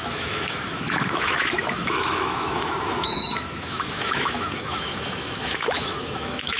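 Water sloshing, splashing and dripping, with scattered knocks and clicks of handling.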